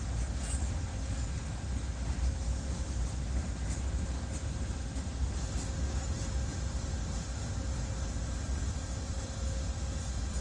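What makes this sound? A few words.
freight train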